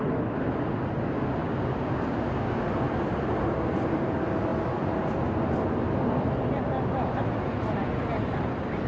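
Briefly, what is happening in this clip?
Lufthansa Boeing 747-8's four GEnx turbofan engines at climb power just after takeoff.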